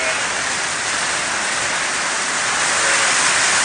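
Heavy storm rain pouring down steadily, a continuous even rush.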